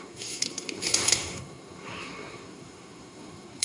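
Small Mikov pocket knife with a stamped sheet-metal handle being handled: two brief metallic scrapes and rustles in the first second and a half, then a single sharp click near the end.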